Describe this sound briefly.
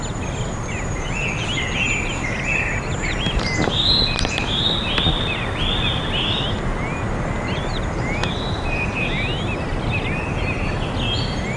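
Birds chirping and singing for most of the clip.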